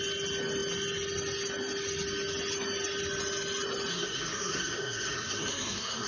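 CNC router spindle running with a steady high whine while its head routes a laminated particleboard panel, with a constant hiss of cutting over it.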